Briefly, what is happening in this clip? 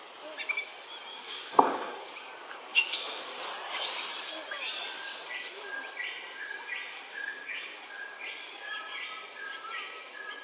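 Forest birds calling over a steady high hiss.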